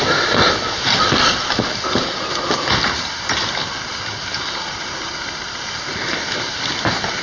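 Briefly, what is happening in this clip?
Footsteps over loose broken rock.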